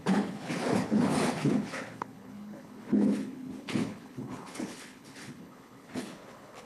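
Handling noise while a large gong is unpacked: a run of rubbing and bumping, then one sharp knock about three seconds in, and a few lighter bumps after it. The gong is not struck and rings out.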